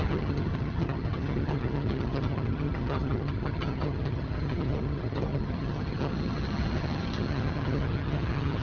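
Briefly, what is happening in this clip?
Loud, steady low drone of jet aircraft noise on the airport apron.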